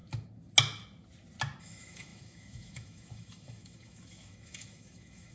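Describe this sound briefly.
Wooden spoon stirring a wet pancake batter in a mixing bowl, with a few sharp knocks of the spoon against the bowl.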